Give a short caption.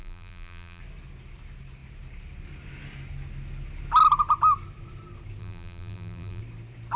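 Zebra dove (perkutut) cooing.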